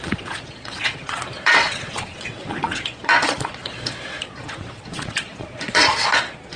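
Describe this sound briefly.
Sliced radish rounds being swished and rubbed by hand in a stainless steel bowl of water, washing off salt before they are squeezed dry. There are irregular splashes and sharp clinks against the steel bowl.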